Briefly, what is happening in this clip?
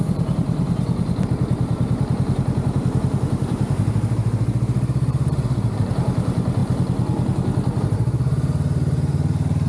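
Honda Rebel 500's parallel-twin engine running under way, heard from the rider's seat, its pitch rising and falling as the bike accelerates and eases off in city traffic.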